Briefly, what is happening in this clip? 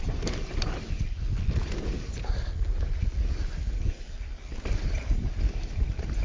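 Mountain bike descending a dirt trail at speed: low rumble of tyres and wind buffeting the camera microphone, with frequent short rattles and knocks from the bike over bumps.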